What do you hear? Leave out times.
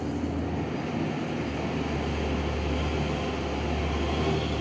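Steady engine hum and road noise of a vehicle driving along a road, heard from inside the moving vehicle, with a deep low drone throughout.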